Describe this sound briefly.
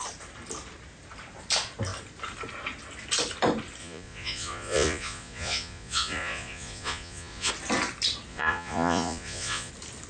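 People eating fried rice: wet chewing and lip-smacking mouth sounds, with scattered short clicks of spoons and chopsticks against bowls and a pan.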